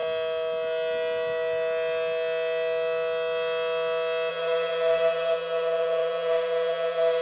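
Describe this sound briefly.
Federal Signal Model 7T outdoor warning siren sounding its steady Alert signal. It is a loud, continuous two-note chord held at an even pitch, with no rise or fall.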